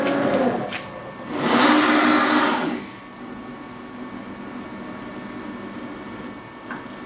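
CNC router's axis drive motors moving the spindle head on an automatic tool-measure routine. A whining traverse runs first, then a louder rushing run about one and a half seconds in, then a quieter steady run that stops shortly before a small click near the end.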